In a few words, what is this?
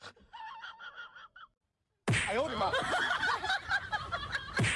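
crowd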